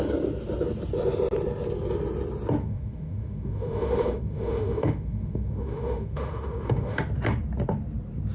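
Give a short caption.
Sharp plastic clicks and knocks with rubbing handling noise between them as a white USB power adapter is fitted and plugged into a wall outlet panel.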